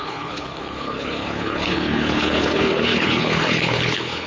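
A passing motor vehicle's engine, a steady hum that grows louder toward the middle and fades near the end. A sharp click comes just before the end.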